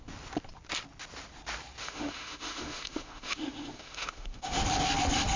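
Pencil drawing on a kiln-dried walnut board: faint scattered ticks and scratches, then from about five seconds in a louder, fast rhythmic scratching of the lead across the wood.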